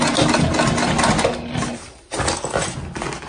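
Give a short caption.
Juki TL2010Q straight-stitch sewing machine running, stitching through layered cork fabric.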